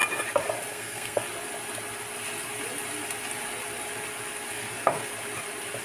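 Brown rice and vegetables frying in oil in a nonstick pan, with a steady sizzle, while a wooden spatula stirs and turns them. A few sharp taps of the spatula against the pan come near the start, about four and a half seconds in and near the end.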